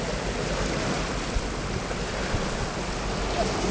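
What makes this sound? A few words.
ocean waves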